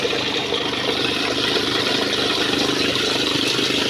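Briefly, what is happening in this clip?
Electric aerator's spinning mesh impeller churning the water in a tub of live tilapia: a steady rush of splashing over the hum of its motor.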